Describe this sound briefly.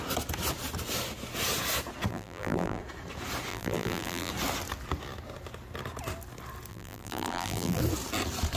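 A cardboard shipping box being opened and unpacked by hand: cardboard flaps scraping and tearing, foam packing blocks rubbing and plastic wrap crinkling. The sound is an uneven string of sharp rustles and knocks.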